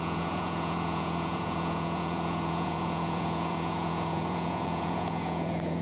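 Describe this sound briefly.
Towing boat's engine running at a steady speed.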